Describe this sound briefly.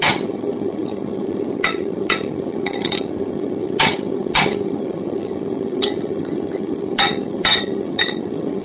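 Hand hammer striking hot tool steel on an anvil, forging an axe head.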